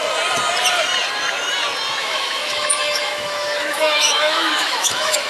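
A basketball being dribbled on a hardwood court during live play, with short high squeaks of sneakers on the floor.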